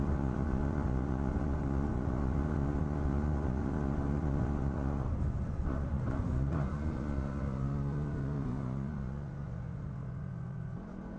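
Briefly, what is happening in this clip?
Yamaha XSR 125's single-cylinder four-stroke engine through its stock exhaust, running at a steady pitch while the bike cruises.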